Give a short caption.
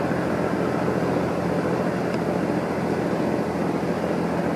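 Steady, even drone of distant engines with a faint low hum, unchanging throughout.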